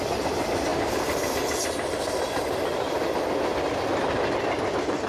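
Coal hopper cars of a freight train rolling past: a steady rumble of steel wheels on rail, with a quick run of clicks as wheels cross rail joints near the end.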